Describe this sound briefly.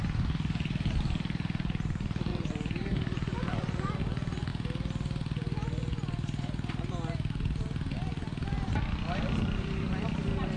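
Open beach ambience: wind on the microphone and breaking surf, with voices in the background.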